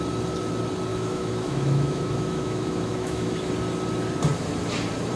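Steady electrical hum of a running appliance, with a soft low thump about one and a half seconds in and a short sharp click a little after the middle.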